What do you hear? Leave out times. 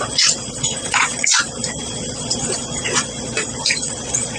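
Mouth sounds of a person eating rice and stir-fried clams: short, irregular clicks and smacks of chewing.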